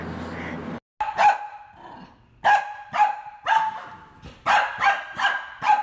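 Small white fluffy dog barking: a string of about ten short, sharp, high-pitched yaps starting about a second in, coming faster, about two a second, towards the end. Before it, a second of low steady background noise cuts off suddenly.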